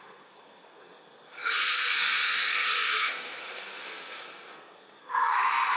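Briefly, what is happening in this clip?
A man breathing slowly and deeply close to a clip-on lapel microphone.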